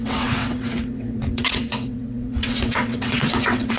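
Playing cards and clay casino chips handled on a felt blackjack table: a soft swish as cards are swept up, then a run of light clicks and taps as chips are moved and new cards are dealt, busiest near the end.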